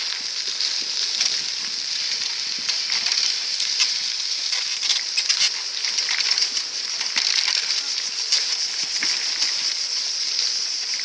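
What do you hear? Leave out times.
Cicadas buzzing steadily at a high pitch, over the irregular crackle of bicycle tyres rolling on an unpaved path.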